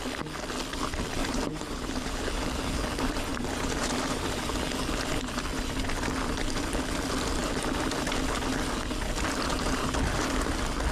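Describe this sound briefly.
Full-suspension mountain bike, a Canyon Neuron on Maxxis Forekaster 29x2.20 tyres, ridden over rough, rocky ground: continuous tyre noise with rattles and knocks from the bike, and wind rumble on the action camera's microphone.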